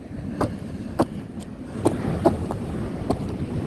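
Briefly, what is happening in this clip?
Wind buffeting the microphone over the wash of surf.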